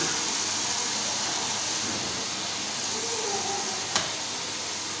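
Water hissing steadily through the open main wash inlet valve of an LG front-loading washer-dryer as the drum fills during its test cycle. One sharp click about four seconds in.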